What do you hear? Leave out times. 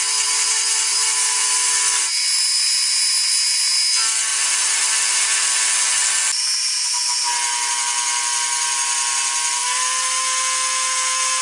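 Milling machine spindle running while an end mill cuts into a cold drawn steel bar: a steady motor whine over a hiss of cutting. The pitch of the whine jumps abruptly several times.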